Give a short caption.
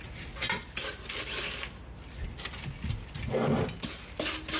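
Coarse salt scooped by a rubber-gloved hand from a stainless steel bowl and sprinkled into a glass jar of hairtail pieces.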